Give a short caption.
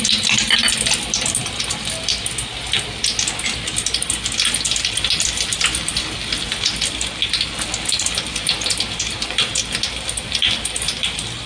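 Corn fritter batter deep-frying in hot oil in a metal wok: a steady sizzle peppered with many small crackles and pops.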